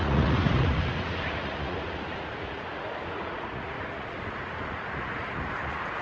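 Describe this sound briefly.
Jet airliner engines.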